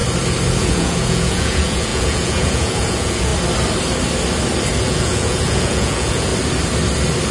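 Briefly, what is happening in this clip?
Steady background rumble and hiss.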